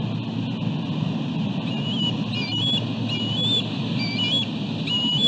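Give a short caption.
Bald eagles calling.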